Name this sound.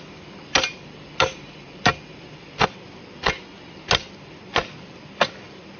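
hoe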